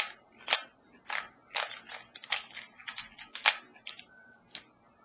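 Plastic Rubik's cube being turned by hand: a quick, irregular run of sharp clicks as the layers snap round, stopping about four and a half seconds in.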